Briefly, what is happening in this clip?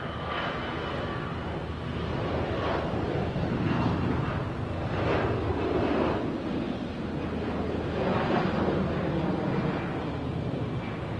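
Jet airliner taking off.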